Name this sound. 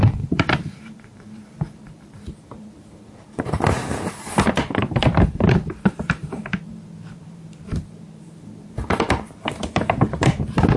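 paper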